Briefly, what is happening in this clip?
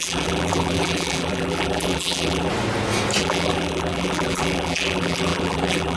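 Wet mouth sounds of eating pig's trotters: sucking and chewing the soft, chewy meat and skin off the bone, with sharp smacks scattered through.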